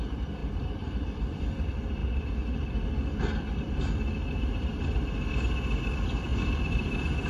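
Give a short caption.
Diesel locomotive running, a low rumble that slowly grows louder as it nears.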